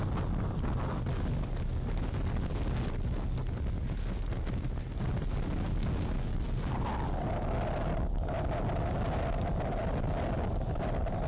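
Loud hurricane wind buffeting the microphone with a deep, steady roar, while storm surge washes across a wooden deck. From about seven seconds in, a steady high whistling tone sounds over the roar.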